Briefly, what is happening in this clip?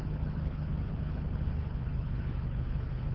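A large truck engine running steadily at raised speed.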